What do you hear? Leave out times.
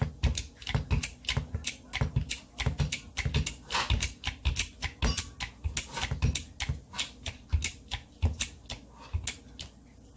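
Hand-pumped hydraulic crimping tool being worked to crimp a terminal onto a battery cable.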